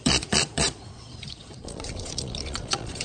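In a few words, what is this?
scrubbing brush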